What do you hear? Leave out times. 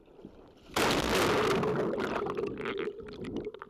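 Sea water moving around a microphone held at the surface, with scattered small splashes.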